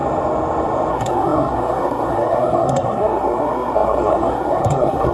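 Steady hissing ambient sound played through the small speaker of an ESU LokSound 5 Fx decoder in an Atlas Metra Nippon-Sharyo gallery cab car model, with three faint ticks about two seconds apart.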